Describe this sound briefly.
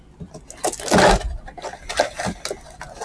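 Trading cards being handled during a pack opening: scattered paper rustles, flicks and slides as cards are moved through the hands.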